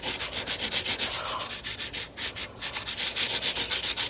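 Graphite pencil shading on paper: rapid back-and-forth strokes, about nine a second, easing off for a moment around halfway before picking up again.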